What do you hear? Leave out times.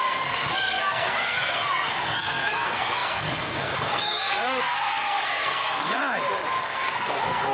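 Many overlapping voices of volleyball players and spectators calling and shouting over each other, with the smack of a volleyball being passed and hit now and then.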